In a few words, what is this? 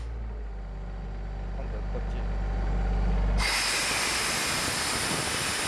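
air compressor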